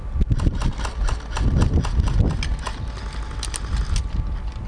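Wind rumbling on the microphone, with irregular sharp clicks and knocks scattered through it and a few heavier low thumps about two seconds in.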